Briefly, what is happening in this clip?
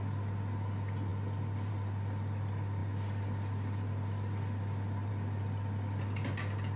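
Chicken curry simmering in a frying pan: a faint sizzle with a few short clicks and pops, under a steady low hum that is the loudest sound throughout.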